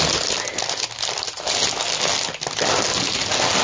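Plastic packaging crinkling and rustling as it is handled and pulled open, with one louder crackle near three seconds in.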